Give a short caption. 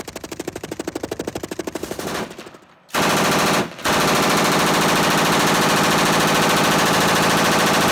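M249 SAW light machine gun firing long bursts of fully automatic 5.56 mm fire, the shots coming in a rapid, even stream.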